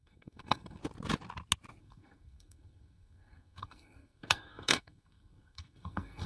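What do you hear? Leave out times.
A metal safety pin prying at the edge of a GU10 smart bulb's LED circuit board and plastic housing.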